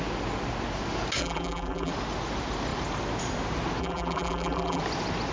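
Steady outdoor background hiss with one sharp click about a second in, and a faint high chirp around the middle.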